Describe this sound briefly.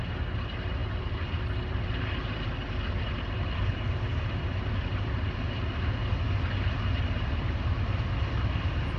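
Low, steady rumble of an approaching CSX freight train's diesel locomotives still far off, slowly growing louder, with a thin steady high tone over it.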